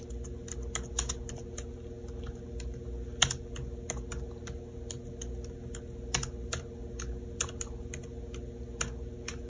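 Laptop keyboard being typed on, an irregular run of light key clicks over a steady low hum.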